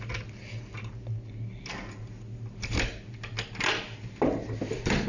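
A hotel room door's lock and chrome lever handle being worked to open it: a handful of short, sharp metallic clicks spread over a few seconds.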